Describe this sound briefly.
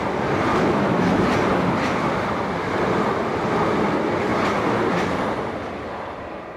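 Passenger train passing close by at speed.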